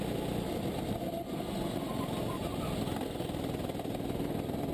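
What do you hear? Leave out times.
Sodi rental kart's engine running steadily under racing, heard from the driver's seat.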